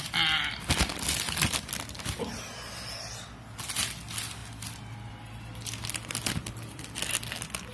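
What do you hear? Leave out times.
Clear plastic packaging bag crinkling and tearing as it is cut open with a knife, with irregular sharp crackles and snaps throughout.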